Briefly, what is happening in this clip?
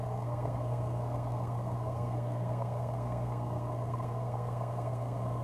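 Aquarium water circulation running: a steady splashing, trickling water noise over a constant low hum.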